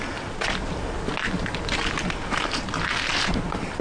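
Footsteps on a stone-paved path, about one step every three-quarters of a second.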